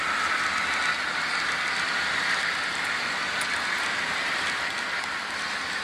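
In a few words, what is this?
model train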